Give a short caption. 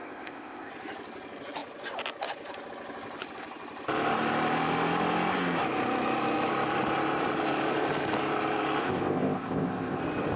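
Quad bike engine idling, with a few sharp clicks over it.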